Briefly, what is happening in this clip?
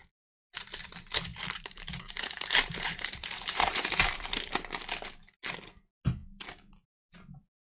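Trading-card pack wrappers from a box of Fleer Hot Prospects football cards being torn open and crinkled by hand.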